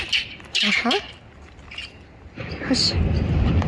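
A short high chirping sound at the start, then a steady rustling noise from about two and a half seconds in as the camera is carried along.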